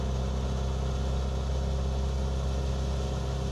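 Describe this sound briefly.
Wheat thresher driven by a Swaraj 855 tractor's diesel engine, running steadily while threshing: a continuous engine drone mixed with the whir of the thresher's drum and belts.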